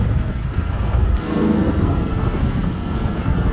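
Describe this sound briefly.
Small motorboat under way: its outboard motor running, water rushing against the hull and heavy wind buffeting the microphone.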